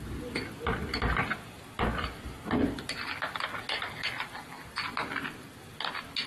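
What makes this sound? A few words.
spoon and glass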